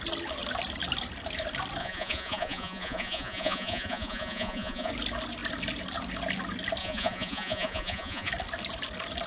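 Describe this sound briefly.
Aquarium water trickling and bubbling steadily, with a constant fine crackle.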